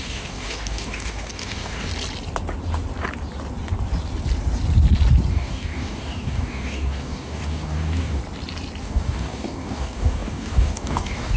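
Water pouring onto soil and plants while a bed is watered, over a low rumble of wind on the microphone, with a dull thump about halfway through.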